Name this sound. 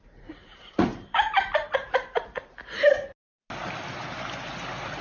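laughter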